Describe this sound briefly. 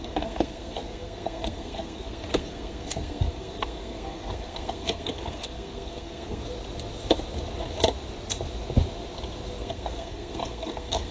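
Small screws being backed out with a hand screwdriver from the plastic housing of a Miniso A18 portable speaker: scattered light clicks and ticks of the screwdriver, screws and plastic parts.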